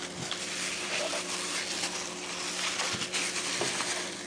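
Plastic-gloved hand rubbing seasoning into raw turkey pieces on a metal sheet pan: soft rustling and crinkling with a few light ticks, over a steady low hum. The sound cuts out abruptly near the end.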